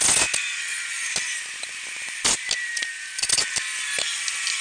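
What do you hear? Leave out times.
Metal tools clicking and knocking on a workbench.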